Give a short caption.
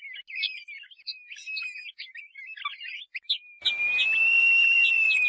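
Crested partridge (roul-roul) calling.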